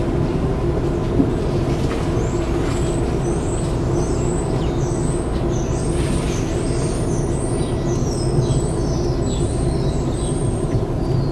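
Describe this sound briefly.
A steady, low machine hum with an unchanging pitch.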